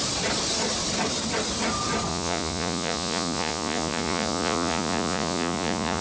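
A narrow gauge steam locomotive pulling away with its train. Its exhaust chuffs quicken as it gathers speed, over a steady hiss of steam and the rumble of the carriage.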